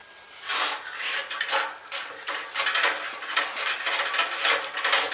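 Pliers clicking and scraping on a gas geyser's jammed water-control valve part as it is twisted and worked loose. A sharp click with a brief high ping comes about half a second in, then a run of uneven clicks and scrapes, a few a second.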